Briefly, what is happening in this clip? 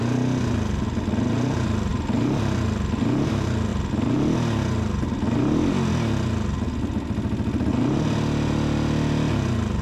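Yamaha WR155R's single-cylinder four-stroke engine running through a Radamel slip-on exhaust with its dB killer fitted. It idles steadily.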